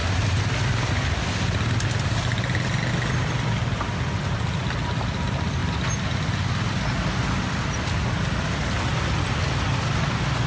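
Slow traffic of motorcycles and small vans creeping past close by, their engines making a steady low rumble.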